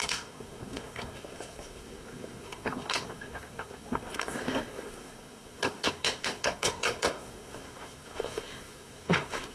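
Small metal parts of an AR-15 fire control group clicking as the trigger hammer is held down against its spring and its pin is worked into the lower receiver: a few single clicks, a quick run of about a dozen light clicks midway, then a denser run of taps near the end.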